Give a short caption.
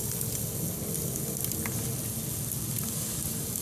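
Hamaguri clams sizzling on a wire grill over campfire embers as their juices boil against the hot shells, with scattered crackles from the fire.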